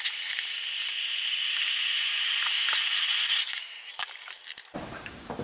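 Electric kettle hissing steadily, stopping about three seconds in, followed by a couple of sharp clicks.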